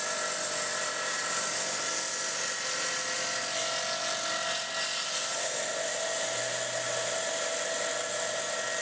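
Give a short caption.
Water-cooled Felker diamond-bladed rock trim saw running loud and steady, grinding through a slab of Gore Mountain garnet amphibolite.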